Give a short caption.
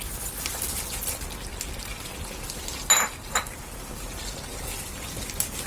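Okra and deep-fried tofu bubbling in a thin braising sauce in a pan as a spatula stirs and turns them, a steady wet sizzle.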